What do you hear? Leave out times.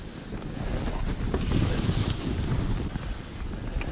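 Skis running through deep powder snow, with wind buffeting the camera microphone.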